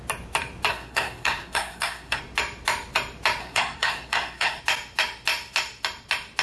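Small hammer tapping metal on a Monarch 10EE lathe spindle: a rapid, even run of light metallic taps, about three or four a second, with a short ring after each. One last separate tap comes near the end.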